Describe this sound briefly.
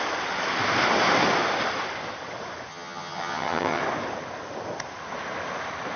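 Small sea waves breaking and washing up a sandy beach.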